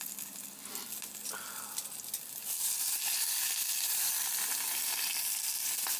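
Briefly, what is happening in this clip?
Sliced potatoes, onion and garlic sizzling in a mess tin over hot coals.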